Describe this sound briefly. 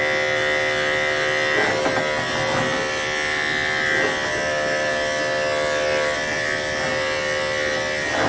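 Electric dog grooming clippers running with a steady hum while trimming the dog's hair for a sanitary clip.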